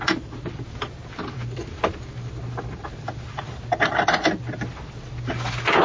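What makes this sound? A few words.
wood lathe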